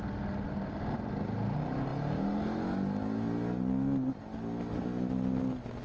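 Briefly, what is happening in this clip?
KTM V-twin motorcycle engine running hard along winding road, its pitch rising and falling over and over as the rider accelerates out of bends and backs off into them.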